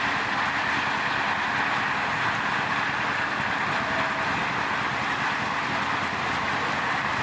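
Heavy rain mixed with hail pouring down: a steady, loud hiss that does not let up.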